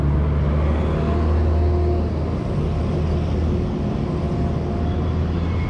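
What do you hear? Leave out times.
Street traffic heard from a moving bicycle on a city road: a steady rumble of cars and other vehicles.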